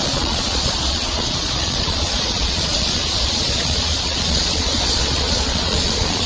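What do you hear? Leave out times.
Steady hiss of rain falling outdoors, with a low, uneven rumble of wind on the phone's microphone.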